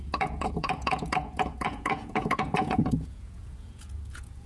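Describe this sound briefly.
Sliced onions frying in oil in an aluminium wok, sizzling steadily while a wire skimmer scrapes and stirs them. After a quieter stretch comes a quick run of knocks.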